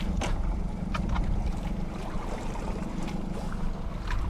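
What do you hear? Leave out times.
Small fishing boat at sea: a steady low rumble with water sloshing against the hull, and a few short sharp clicks scattered through it.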